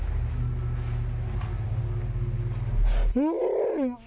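Deep, low growling roar of a Halloween scare effect, running steadily for about three seconds. Near the end it gives way to a woman's short startled cry.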